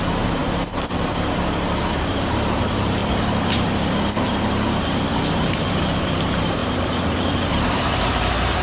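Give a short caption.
1977 Mercury Monarch's engine running steadily at idle as the car moves slowly out of a storage unit.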